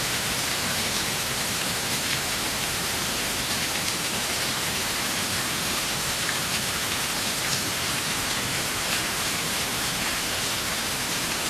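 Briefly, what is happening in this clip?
Steady rain falling on a hard surface: an even hiss with a fine patter of individual drops.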